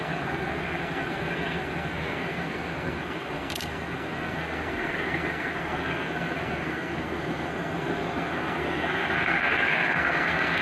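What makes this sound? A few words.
diesel locomotive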